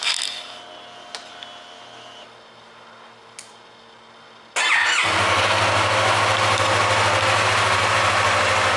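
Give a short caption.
A few clicks.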